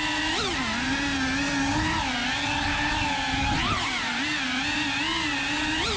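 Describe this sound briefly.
3.5-inch cinewhoop FPV drone's motors and ducted propellers buzzing.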